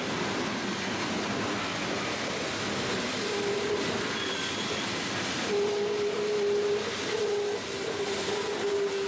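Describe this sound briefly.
Freight cars of a CSX coal train rolling steadily past, with continuous rumble and rhythmic wheel clatter over the rail.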